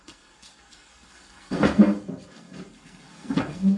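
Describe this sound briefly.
A Triumph Speed Triple 1200RS motorcycle pushed by hand with its engine off across a concrete garage floor: light scuffs and ticks.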